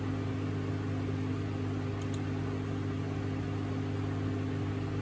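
Steady low machine hum: several held low tones over a faint hiss, with two faint clicks about two seconds in.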